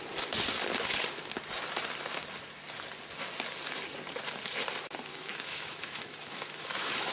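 Footsteps crunching through dry leaf litter while twigs and brush rustle and scrape against clothing and gear. The crackling comes in an uneven run, with its sharpest, loudest snaps about half a second in.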